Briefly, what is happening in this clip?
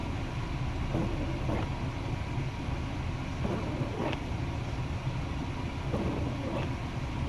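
Steady engine and road rumble inside a car driving on a snowy street.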